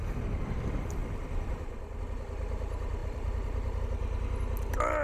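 Honda Africa Twin 1100's parallel-twin engine running with a steady low rumble as the motorcycle creeps through a slow U-turn. Near the end an engine note falls in pitch.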